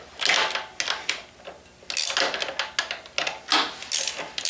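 A 17 mm ratcheting wrench clicking in short, irregular bursts as it backs off the front sprocket bolt of a BMW F800GS, with small metallic clinks between the bursts.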